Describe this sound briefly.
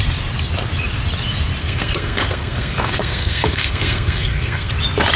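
Buffalo heart being hand-sliced on boti blades, with irregular small clicks and taps as meat is cut and handled, over a steady low rumble.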